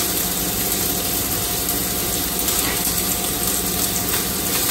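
New York strip steak sizzling faintly in a cast iron pan on high heat, a steady crackling hiss, with a couple of soft clicks.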